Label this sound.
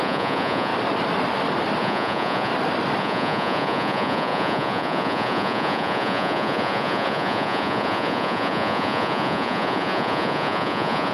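flash flood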